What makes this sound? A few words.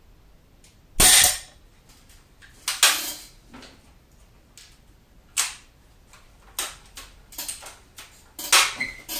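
air rifle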